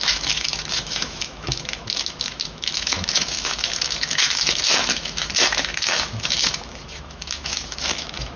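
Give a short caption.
A Panini Adrenalyn XL trading card packet's shiny foil wrapper being torn open and crinkled by hand.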